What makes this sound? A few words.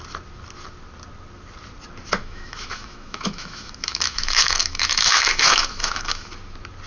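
card pack wrapper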